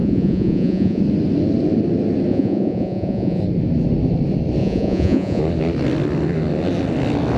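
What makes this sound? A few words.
motorcycle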